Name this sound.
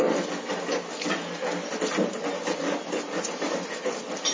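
grater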